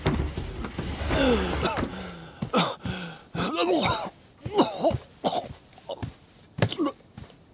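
A man coughing hard in a string of irregular, pained fits, each with a strained sound in the throat.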